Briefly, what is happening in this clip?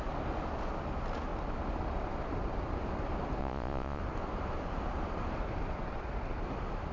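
Steady wind rush and road noise from a Honda Forza 350 scooter under way, with its single-cylinder engine running underneath. The loudness holds even throughout.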